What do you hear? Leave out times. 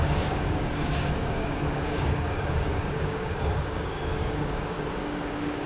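MTR Kwun Tong line C-train metro train pulling into the station and slowing.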